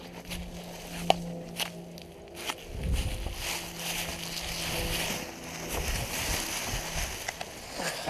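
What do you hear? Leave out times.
Footsteps crunching and rustling through dry fallen leaves and dead grass.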